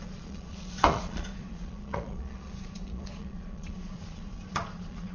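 A handful of sharp metallic clinks and knocks from tools and parts under the car, the loudest about half a second in, over a steady low hum.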